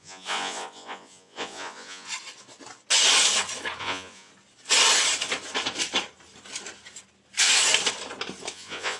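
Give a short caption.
Paper rustling and sliding against a sharp chef's knife blade as sheets are sliced and handled, in irregular bursts with short pauses between them.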